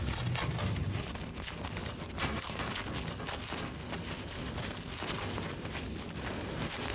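A sheet of paper being crumpled and torn by hand: an irregular run of short, sharp crinkles and rips.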